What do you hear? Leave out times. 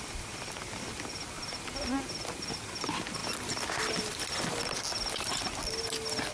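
Horse hooves clip-clopping at a walk: irregular hoof knocks on dry ground.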